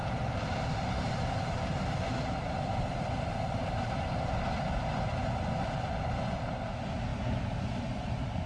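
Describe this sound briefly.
Case IH 2388 combine running steadily while harvesting corn.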